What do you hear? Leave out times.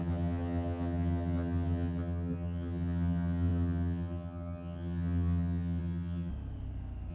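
Triumph Tiger 850 Sport's three-cylinder engine heard from the rider's seat, revving up and down through gear changes.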